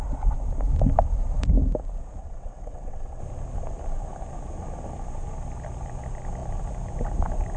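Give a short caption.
Muffled low rumble of water heard from a camera held underwater.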